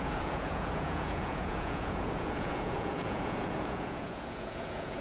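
Loud, steady outdoor rumble of city noise with a faint high whine over it; the rumble eases a little and the whine stops about four seconds in.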